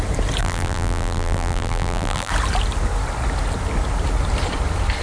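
Wind buffeting a phone microphone in an open field: a steady low rumble, with a few faint crackles.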